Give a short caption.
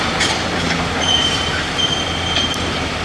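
Tracked hydraulic excavator's diesel engine running steadily.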